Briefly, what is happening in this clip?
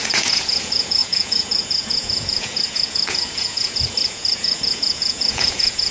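A cricket trilling steadily in a rapid, even pulse, with a scattering of short sharp snaps as holy basil stems are plucked by hand.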